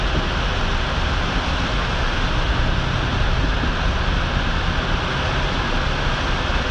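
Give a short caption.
Steady rushing noise of water falling at the base of a natural-draft cooling tower, under a low rumble of wind on the microphone.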